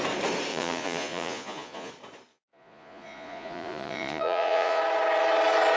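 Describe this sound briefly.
A CSX diesel locomotive rumbles past at close range.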